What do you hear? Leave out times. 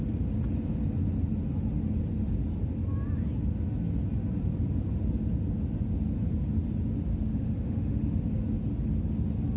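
Airliner cabin noise on final approach and landing: a steady low roar of the jet engines and rushing air heard from inside the cabin, with no clear change in level.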